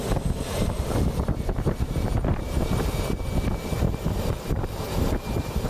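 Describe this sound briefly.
Handmade jet turbine engine running.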